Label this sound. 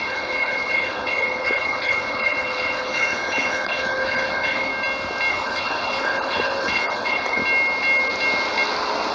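crossing bell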